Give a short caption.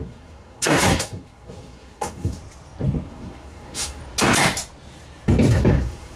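Workshop handling sounds on a wooden cabinet frame.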